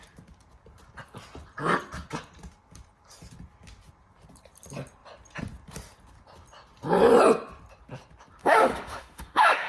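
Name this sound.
dog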